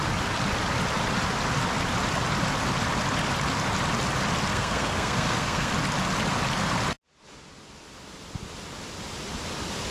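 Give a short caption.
Waterfall water rushing steadily.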